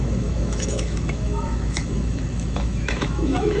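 A brand-new jar being opened by hand: a few sharp clicks and taps spread over the four seconds, over faint room noise.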